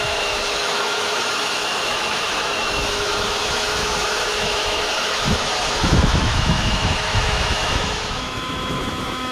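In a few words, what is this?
sander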